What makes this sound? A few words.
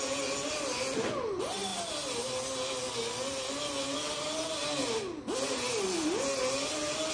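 angle grinder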